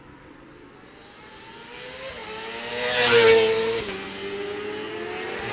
Jacksons Ln, Scarborough, UK - Gold Cup 2020 ...
Gold Cup 2020 ... 600 odd Qualifying ... Memorial Out ... dpas bag MixPre3 ...